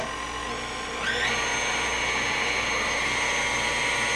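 Electric stand mixer switched on with its wire whisk in a steel bowl of cream, its motor whine stepping up in pitch about a second later as it speeds up, then running steadily. It is whipping heavy cream that is almost at soft peaks.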